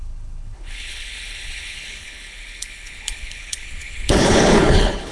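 Propane hissing from a hand gas torch fed by a hose from a red gas cylinder, with a few sharp igniter clicks, then the torch lights about four seconds in and the flame burns loudly and steadily.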